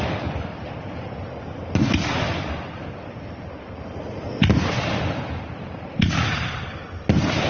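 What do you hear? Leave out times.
A 25-shot, 2.5-inch firework cake firing shells one after another.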